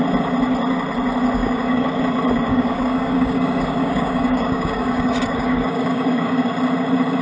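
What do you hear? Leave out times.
Radio-controlled scale trucks running: a steady, even, engine-like idling hum.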